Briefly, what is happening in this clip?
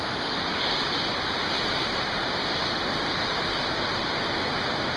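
Steady, even hiss of running or falling water, unbroken and at a constant level.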